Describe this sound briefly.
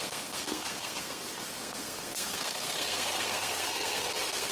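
Humid tropical forest ambience with bird calls.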